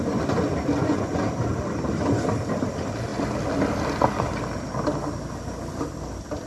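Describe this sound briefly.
Steam roller driving slowly by.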